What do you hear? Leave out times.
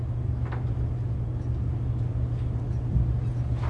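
Steady low hum in the courtroom audio feed, with a few faint clicks and a soft rustle.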